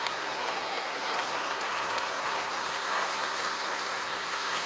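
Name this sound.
combine harvester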